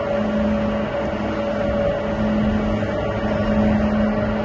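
Steady machinery hum from the drives of rotating biological contactor (RBC) units: a low held tone and a higher one over an even wash of running noise.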